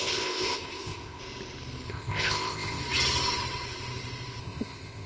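Sliced onions hitting hot cooking oil in a large pot, sizzling loudly at once. The sizzling surges twice more, about two and three seconds in, then settles to a steadier, fading hiss over a low hum.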